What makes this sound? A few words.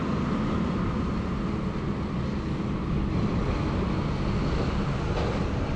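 tractor engine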